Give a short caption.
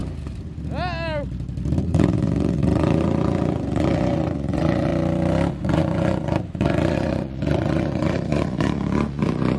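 Can-Am Outlander XMR 850 ATV's V-twin engine revving hard through deep mud, its pitch rising and falling with the throttle as the tires churn and sling mud.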